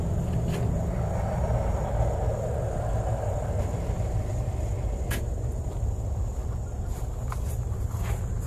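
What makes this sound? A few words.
shovel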